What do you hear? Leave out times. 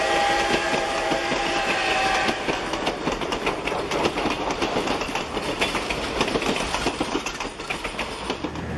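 Steam locomotive chime whistle blowing four long blasts as a steam-hauled passenger train passes, over the steady rumble and clatter of the coaches' wheels on the rails.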